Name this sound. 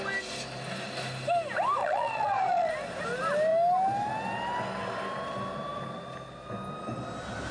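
siren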